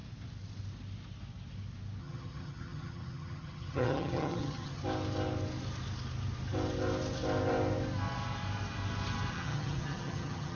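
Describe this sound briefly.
Diesel locomotive's multi-chime air horn sounding a series of long and short blasts, over the low rumble of the approaching train, which grows steadily louder.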